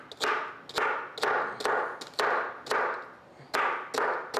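A dull chef's knife chopping celery stalks on a plastic cutting board: about ten crunchy cuts, roughly two a second, each ending with a thud of the blade on the board. The knife isn't sharp, so each cut takes a hard push, which makes the celery loud to cut.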